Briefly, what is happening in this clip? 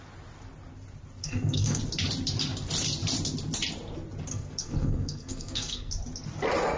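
Water from a stainless scrub sink's gooseneck tap running and splashing over hands and forearms as they are rinsed during a surgical hand scrub.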